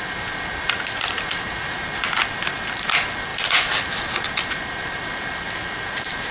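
Irregular small clicks and taps of hands handling laptop parts: the metal 2.5-inch drive bracket and the drive's flat ribbon cable and connector. The clicks come in a busy spell with two sharper ones in the middle, then a few more near the end.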